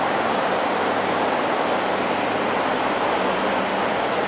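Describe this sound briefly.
Aquarium water circulation: a steady rushing noise with a faint low hum underneath.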